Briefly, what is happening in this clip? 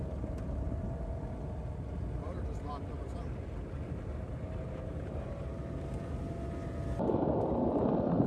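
Outboard race-boat engine running flat out at about 85 mph, with heavy wind buffeting the microphone.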